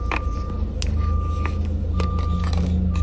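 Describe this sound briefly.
Steady low rumble.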